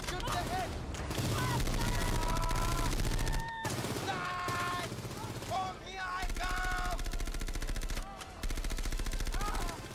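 Rapid automatic rifle fire in long sustained bursts, breaking off briefly about three and a half seconds in and again about eight seconds in.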